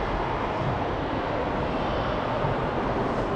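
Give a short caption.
Indistinct chatter of visitors and general hall noise in a large, echoing indoor space.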